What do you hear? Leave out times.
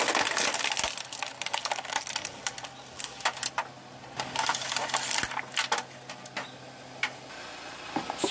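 Plastic bottles and a clear plastic clamshell container crackling and snapping with many sharp cracks as a car tyre rolls over and crushes them.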